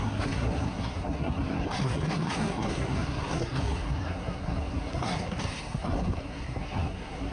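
Train running on its rails, heard from a moving carriage: a steady rumble with wheels clacking over rail joints, with louder clacks about two, five and six seconds in.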